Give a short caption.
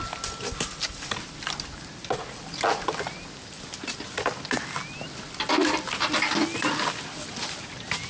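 Cork being stripped by hand from a cork oak: irregular sharp knocks and cracks of axe blows and bark being prised loose, with a few short rising chirps in between.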